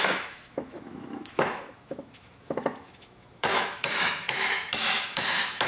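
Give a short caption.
Mini sledge hammer striking a new Dana Spicer U-joint bearing cap, driving it into the yoke ear of a front axle shaft. Sharp strikes that ring briefly.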